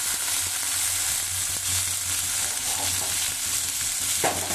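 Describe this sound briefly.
Potato sticks frying in hot oil in an aluminium kadai, a steady sizzle with a few scattered pops.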